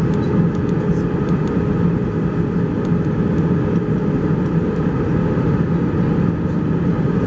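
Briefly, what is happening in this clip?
Steady cabin roar of an Airbus A321-231 airliner heard inside the cabin over the wing, a mix of IAE V2500 engine noise and airflow, with a steady low hum under it, as the aircraft descends towards landing.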